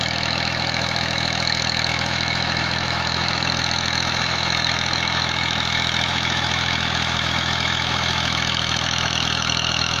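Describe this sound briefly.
Massey Ferguson 240 tractor's three-cylinder diesel engine running steadily under load while it drags a leveling plank through a flooded rice field.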